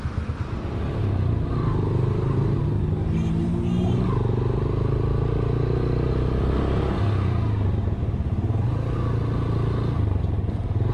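Motorcycle engine ticking over in slow, even pulses, then pulling away about half a second in. It climbs in pitch as it gathers speed and keeps running steadily, with wind and road noise over the microphone.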